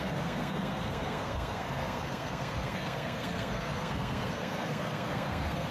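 7.25-inch gauge miniature railway train running steadily along the track, a continuous rumble and rush of wheels on rail heard from on board.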